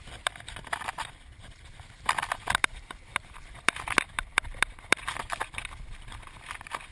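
Mountain bike running over a bumpy dirt trail: irregular clicks and knocks as the chain and frame rattle over the ground, over a steady low rumble of tyres and wind on the microphone.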